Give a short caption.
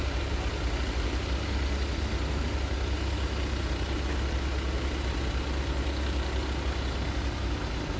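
Heavy diesel machinery running steadily, mainly the CAT AP655F asphalt paver laying asphalt.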